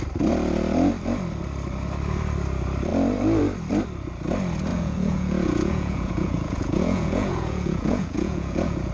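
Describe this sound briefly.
Enduro motorcycle engine heard close up from on the bike, revving up and falling back again and again as the rider accelerates and shifts along a rough dirt trail, with knocks and clatter from the bike over the bumps.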